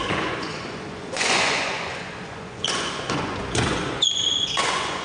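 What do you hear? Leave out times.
Badminton rally.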